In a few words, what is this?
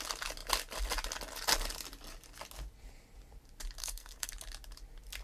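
foil wrapper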